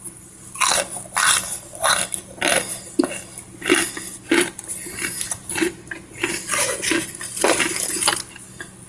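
Crunching and chewing of microwaved Argo cornstarch chunks, close up: a run of sharp crunches about every half second, starting about half a second in, with the loudest bites at the start and again near the end.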